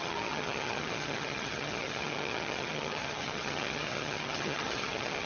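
Steady interior noise of a 2012 NABI 40-SFW transit bus on the move, heard from a seat near the rear, where its Cummins ISL9 diesel engine sits, with a faint steady high whine. A single brief thump about four and a half seconds in.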